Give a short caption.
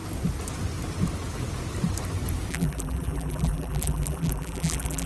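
Heavy rain pouring down onto flooded pavement: a steady hiss with a low rumble underneath and scattered sharp ticks of drops striking close by.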